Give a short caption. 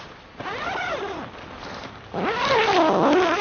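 A pack of coyotes howling and yipping.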